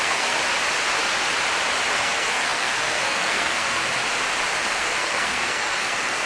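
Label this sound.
ambient noise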